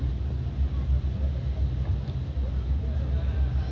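A loud, muddy low rumble of bass from an outdoor stage's PA speakers, heavy enough to swamp the phone's microphone, with faint voices above it.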